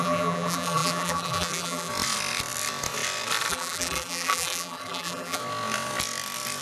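A sheet of paper being dragged through a pair of spinning 3D-printed plastic gears, crumpling and rasping in a dense, irregular crackle. A steady high-pitched whine runs underneath.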